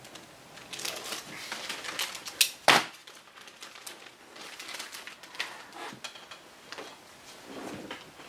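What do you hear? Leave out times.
Large plastic model-kit sprue being handled.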